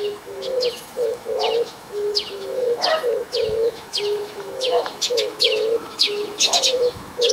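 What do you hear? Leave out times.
Birds calling.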